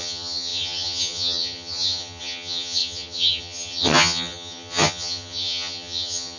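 Homemade chain-handled hammer smashing a watermelon on a tree stump: two sharp hits about a second apart, a little over three and a half seconds in, with a smaller knock near the end. Birds chirp in the background throughout.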